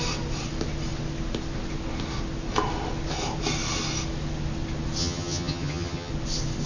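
A steady low electrical hum with a few short, soft scratchy rustles over it, like a pen or hands brushing a surface.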